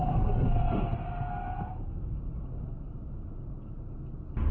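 Tyres screeching for about two seconds, a single sustained squeal that sags slightly in pitch, over steady car road noise: a car skidding as it swerves under braking. Near the end the road and engine noise jumps suddenly louder.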